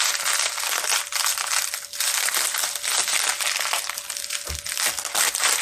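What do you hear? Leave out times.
Black plastic wrapper around a Funko Soda vinyl figure crinkling and rustling continuously as it is handled and opened, with many small sharp crackles.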